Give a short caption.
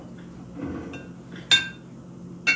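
A metal spoon clinking and tapping against glass mason jars of milk while cream is skimmed off, a few separate strikes.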